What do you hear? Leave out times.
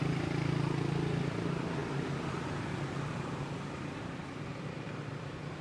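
Road traffic.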